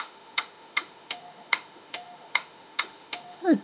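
Small 12 V relay clicking steadily, about two and a half clicks a second, as its armature pulls in and drops out in a capacitor-timed relay oscillator, switching the LEDs back and forth.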